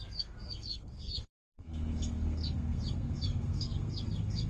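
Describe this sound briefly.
Chickens clucking.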